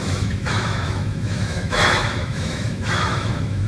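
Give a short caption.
A man breathing hard through kettlebell cleans.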